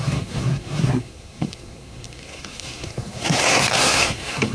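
Packaging being handled during unboxing: plastic wrap and cardboard rustling and crinkling, loudest in a burst about three and a half seconds in, with a few light knocks and clicks.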